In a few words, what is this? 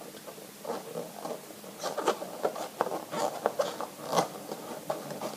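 balloon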